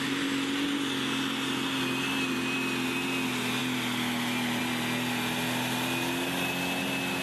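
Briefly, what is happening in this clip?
Limited Super Stock pulling tractor's diesel engine at full throttle while pulling the sled.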